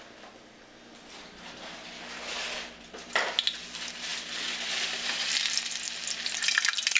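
Hot vegetable oil sizzling in a frying pan as a small piece of saltine-crumb-breaded walleye fillet is dropped in with metal tongs; the sizzle starts about three seconds in and keeps up with crackles.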